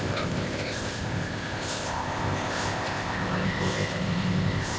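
A steady engine rumble over a constant background hiss, growing a little louder about halfway through.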